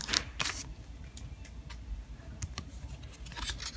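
Cards being pulled out of a foil Pokémon booster pack, with short crinkles of the wrapper and card rustles near the start and again near the end.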